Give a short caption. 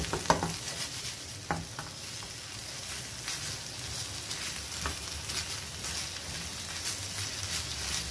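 Chicken, onion and capsicum filling in pizza sauce sizzling steadily in a non-stick frying pan while a wooden spatula stirs it, scraping and tapping against the pan.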